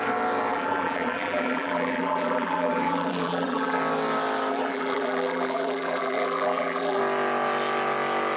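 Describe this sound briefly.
Racing boat's open engine running at full speed in a steady, unbroken drone.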